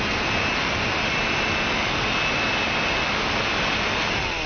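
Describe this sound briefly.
Shindaiwa 450 chainsaw's 45cc two-stroke engine running.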